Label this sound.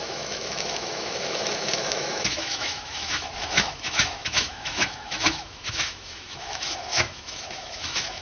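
gas torch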